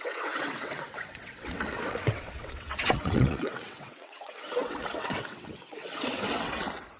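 Wooden paddle stroking through shallow swamp water from a small boat, splashing with each stroke, roughly one stroke every second or two.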